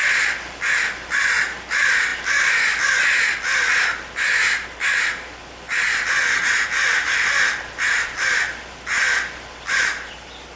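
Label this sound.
crow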